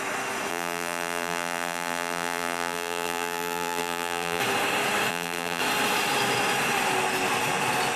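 Countertop blender running steadily at high speed, whipping marshmallow and heavy cream into a mousse, with a tamper pressed down through the lid. The motor's pitch lifts slightly about three seconds in.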